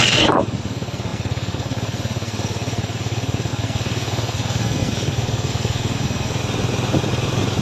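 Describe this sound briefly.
Motor vehicle engine sound with a steady low hum.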